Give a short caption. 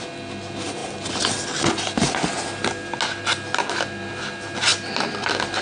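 Gloved hands handling a small plastic Kinder Surprise Minion toy and its paper leaflet: scattered light clicks and taps of plastic parts.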